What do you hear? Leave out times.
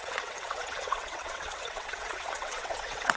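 Small, shallow creek trickling over rocks, a steady water noise that changes level at a few cuts.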